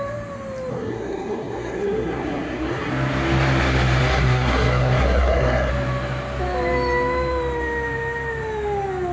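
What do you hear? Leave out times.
Cat yowling in three long, drawn-out calls, each sliding slowly down in pitch, the low caterwaul of two cats facing off.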